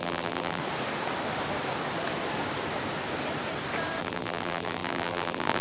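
Water rushing over the rocks of a stream in a steady, even roar.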